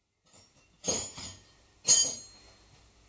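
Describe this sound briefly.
Metal hand tools clattering as spanners are picked out and handled: two loud metallic clanks with a brief ring.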